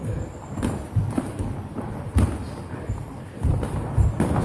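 Boxing sparring: several sharp smacks of gloved punches landing at irregular intervals, mixed with dull thuds of footwork on the ring canvas.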